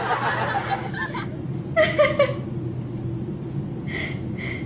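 A woman laughing: a run of quick chuckles, a louder burst of laughter about two seconds in, then two short laughs near the end.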